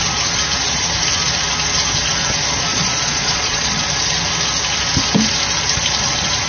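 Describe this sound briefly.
Kitchen faucet running steadily, water streaming into the sink.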